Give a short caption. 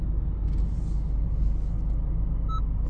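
2021 Honda HR-V Sport AWD driving: steady low engine and road rumble with scattered light clicks.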